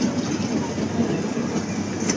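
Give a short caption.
Kiddie train ride running on its circular tubular rail track: a steady rumble of the small cars rolling along the rails, with a few faint clicks.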